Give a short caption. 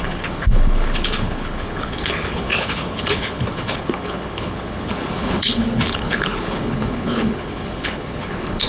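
Close-miked eating sounds: chewing and biting of Chinese takeout food, with scattered sharp clicks of chopsticks and utensils.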